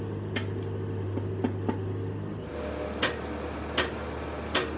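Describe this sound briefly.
Metal lathe running with a steady hum and a few scattered sharp clicks.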